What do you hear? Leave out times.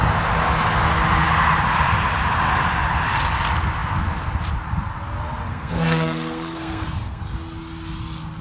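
OMPHOBBY M2 V2 micro electric RC helicopter in flight in idle up two, its tail motor reversed to quiet the tail. Its motors give a steady whine, and the rotor whoosh swells and fades as it manoeuvres.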